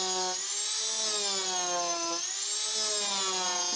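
Handheld rotary tool spinning a Kutzall carbide burr against a wooden block: a steady motor whine with a rasp from the cutting, its pitch dipping and recovering a few times as the burr is worked across the wood with very little pressure.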